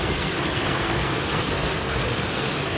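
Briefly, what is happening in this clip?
Mine-ride train cars rolling along the track: a steady rushing rumble with no clear rhythm.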